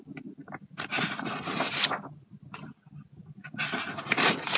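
Paper comic-book pages turned by hand: two rustling sweeps of paper, one about a second in and another near the end, with a few light ticks between.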